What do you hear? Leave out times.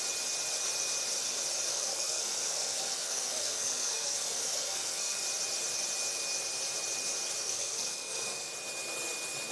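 Vacuum cleaner running steadily with a high whistle of rushing air. Its sound shifts several times as T-shirts are drawn into the nozzle and choke the airflow.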